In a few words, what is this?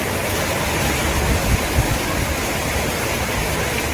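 ambient noise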